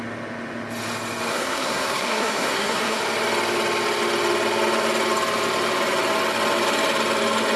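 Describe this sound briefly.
Wood lathe running with a turning tool cutting into a spinning fir blank: a steady motor hum.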